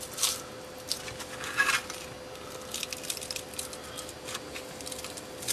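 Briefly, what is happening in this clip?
Foam block being twisted and pulled off a Narco AR850 altitude encoder's circuit board by hand: scattered short scrapes, squeaks and crinkles of foam and foil tape coming loose.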